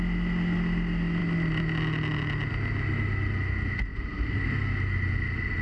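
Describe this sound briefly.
Motorcycle engine under way on a winding road.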